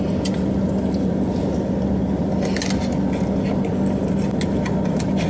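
A steady low hum inside a car's cabin, with soft chewing and a few light clicks and rustles as a paper takeout box is handled.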